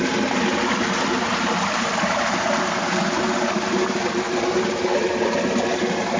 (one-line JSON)
{"title": "béal à Peypin d'Aigues - eau dans le béal", "date": "2017-07-19 11:30:00", "description": "l'eau s'écoule dans un béal qui traverse le village\nThe water flows in a béal which crosses the village", "latitude": "43.79", "longitude": "5.57", "altitude": "400", "timezone": "Europe/Paris"}